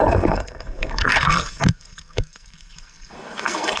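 Dip net sweeping through a shallow, stony stream after a crawfish: water sloshing and churning, with a few sharp knocks in the first two and a half seconds. It goes quiet briefly, then the water noise builds again near the end.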